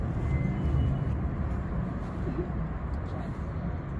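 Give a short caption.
Steady low rumble of road traffic passing below.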